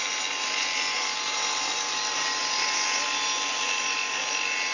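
Bosch GTS 10 XC table saw running at speed while a thin wooden board is fed through the blade: a steady whine and hiss of the blade ripping wood.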